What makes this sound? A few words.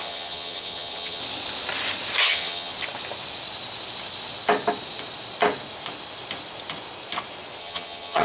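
plastic bag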